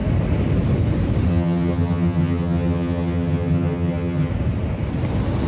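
Rough sea surf surging and breaking against a rocky shore, with wind rumbling on the microphone. It stops abruptly near the end.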